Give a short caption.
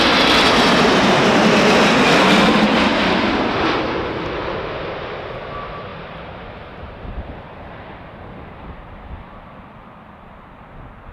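Boeing 777 on final approach, its twin jet engines whining and growing louder as it flies low overhead.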